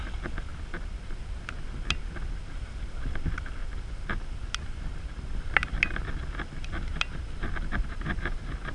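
Low steady rumble with scattered clicks and crunches of gravel and loose stones on a rocky dirt track. The crunching grows denser about five and a half seconds in.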